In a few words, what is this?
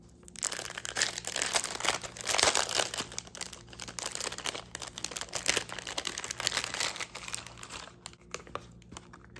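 plastic packaging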